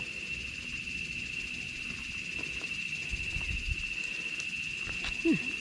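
Insects calling in a steady, unbroken high-pitched drone, with a low rumble underneath. A brief falling sound about five and a half seconds in is the loudest moment.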